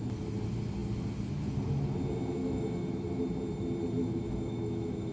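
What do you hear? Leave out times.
ATR 72 twin turboprop engines and propellers running at taxi power, heard from inside the cabin: a loud, steady drone made of several steady hum tones.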